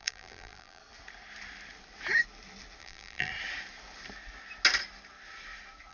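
Handling noises on a stopped motorcycle before its engine is started: a few sharp clicks and knocks, the loudest about two and four and a half seconds in, with soft rustling between.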